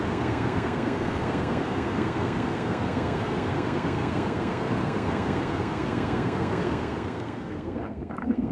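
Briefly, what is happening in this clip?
Steady rush of a waterfall pouring into its plunge pool.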